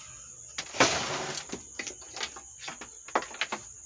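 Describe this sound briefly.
Handling noise of hands and parts inside an open power amplifier chassis as an amplifier module is fitted back in.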